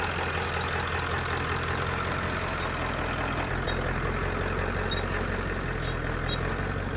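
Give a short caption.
Ford F350's 7.3-litre Power Stroke turbo-diesel V8 running low and steady as the truck crawls slowly past over the rocky trail.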